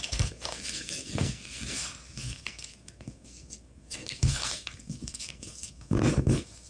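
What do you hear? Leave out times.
Paper being folded and creased by hand.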